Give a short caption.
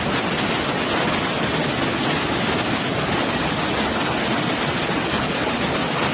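Waterfall pouring into a pool: a steady, unbroken rush of falling water with no changes.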